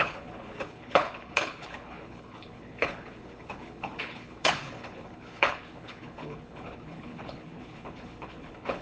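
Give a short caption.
A utensil knocking and scraping against a stainless steel pot while ground beef is stirred and chopped up with seasonings: irregular sharp clinks, some in quick runs of several.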